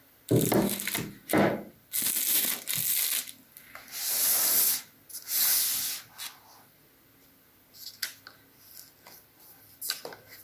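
Plastic packaging being handled during an unboxing: several loud bursts of crinkling and tearing, then two softer swishes and a few light taps near the end.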